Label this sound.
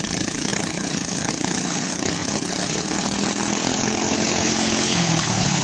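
lawn tractor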